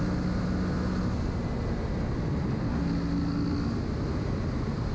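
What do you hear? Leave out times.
Kawasaki Z650's parallel-twin engine running under way, with wind rushing past.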